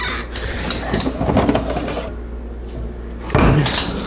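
Cocker spaniel's claws clicking on a laminate floor as he comes over, irregular ticks for about two seconds, then a lull and a single sharp knock near the end.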